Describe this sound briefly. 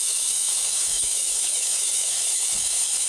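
Motorized toy train engines whirring and grinding as they push against each other on plastic track, played fast-forward so the motor noise becomes a steady high whine.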